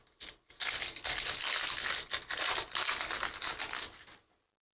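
Foil wrapper of a Panini Prizm football card pack being torn open and crinkled by hand, in a few irregular stretches of rustling that cut off suddenly about four and a half seconds in.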